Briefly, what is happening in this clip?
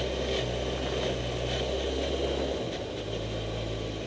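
Caterham SP/300.R's engine idling as the car creeps along at walking pace.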